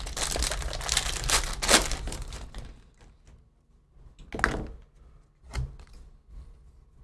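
Foil wrapper of a baseball card pack being torn open and crinkled, a crackly tearing for about three seconds. A couple of short handling sounds follow, then it goes quiet.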